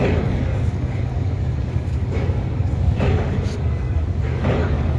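A heavy diesel engine running with a steady low drone. It is cut by three short, louder bursts of noise, near the start, about three seconds in and about four and a half seconds in.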